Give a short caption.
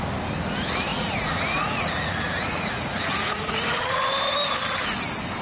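Electric outboard motor of a Mystic 29 RC racing boat (Graupner outboard with a UL1 motor on a 4S battery) whining at speed across the water. The pitch rises and falls as the throttle is worked through runs and turns, with several louder stretches and quieter dips between them.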